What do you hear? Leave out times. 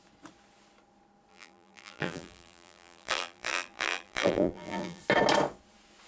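Light ticks of pencil and wood on a bench.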